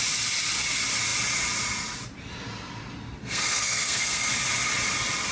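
A man blowing by mouth into the valve of a large inflatable vinyl seat: two long, breathy blows of air, with a pause of just over a second between them for breath.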